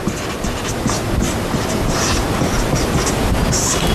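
A marker writing on a whiteboard: a run of short, irregular scratchy strokes as the pen tip moves across the board, with light taps between them.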